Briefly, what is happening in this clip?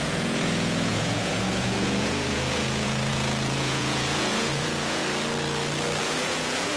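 Supercharged engine of a two-wheel-drive pulling truck running flat out while it drags a weight-transfer sled.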